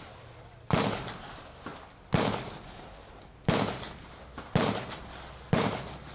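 AR-15-style rifle shots fired at a steady pace, about six shots a little over a second apart, each with a short echo trailing off.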